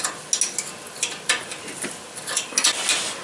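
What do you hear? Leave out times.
Light metal clicks and taps, irregular and spread out, as small adjuster lock clips and their bolts are fitted to a differential's bearing caps and snugged with a small wrench.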